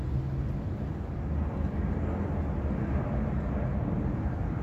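A steady low rumble of distant engine noise with a faint, even hum, with no tool strikes or clicks.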